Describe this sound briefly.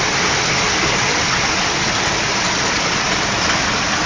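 Torrential downpour: heavy rain falling steadily as an even, unbroken hiss.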